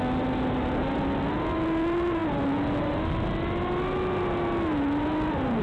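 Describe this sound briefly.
Hyperlite Floss 5-inch FPV racing quadcopter's brushless motors and propellers whining in flight, recorded on the quad's own microphone.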